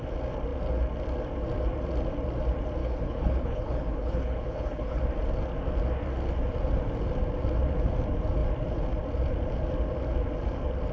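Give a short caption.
Steady wind rush and road rumble picked up by a bicycle-mounted Fly6 camera while riding at racing speed on asphalt. It is a constant low noise with no distinct events.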